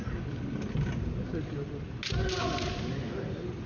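A single sharp crack of a bamboo shinai strike about halfway through, followed straight away by a short shouted kiai, over low hall background noise.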